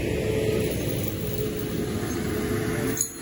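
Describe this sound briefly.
Diesel engines of stopped heavy trucks running steadily at idle.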